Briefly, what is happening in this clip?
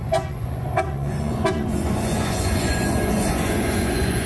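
TasRail TR-class diesel locomotive passing under load up a grade.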